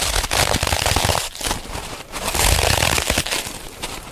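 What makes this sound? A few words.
crunching noise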